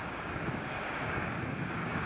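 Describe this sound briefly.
Street traffic with trams: first a Tatra tram rolling away along the tracks.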